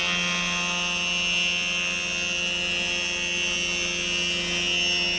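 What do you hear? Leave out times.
Sliding table saw running with a steady tone as a board is fed through the blade.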